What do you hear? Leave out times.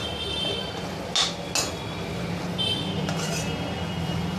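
A steel spoon stirring potato filling in a steel kadhai, scraping and tapping against the pan. The taps are sharp metallic clinks that ring briefly, about ten of them.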